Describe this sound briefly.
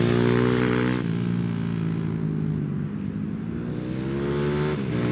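Single-cylinder minibike engine revving hard on track, its pitch climbing and dropping several times as the rider accelerates and backs off.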